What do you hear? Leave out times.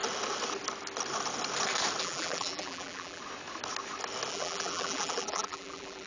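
Rustling and scuffling with scattered sharp clicks as two-week-old puppies are picked up and handled on a fleece blanket.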